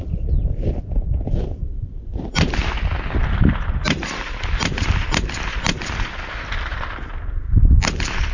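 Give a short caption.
Pistol being fired.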